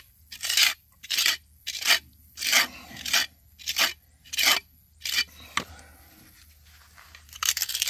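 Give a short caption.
A small square trowel repeatedly scraping and packing stiff fast-set cement repair mortar into holes in a concrete foundation wall.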